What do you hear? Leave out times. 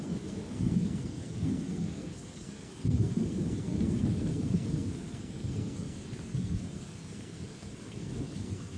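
Thunder rolling over steady rain.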